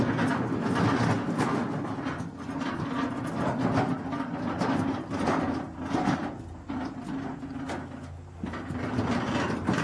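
Steel yard cart loaded with old mower tires and plastic body panels rattling and clunking as it is shoved about, with irregular knocks from the parts shifting in its metal bed. A steady low engine hum runs underneath.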